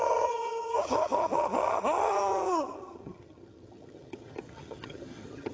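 A loud, edited vocal sound: one held note for about a second, then a run of quick wobbling swoops in pitch. It cuts off suddenly about two and a half seconds in, leaving only a faint hiss.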